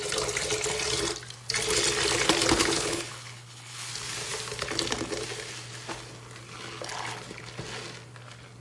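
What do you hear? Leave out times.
A soap-soaked sponge squeezed and wrung in a sink of foamy water.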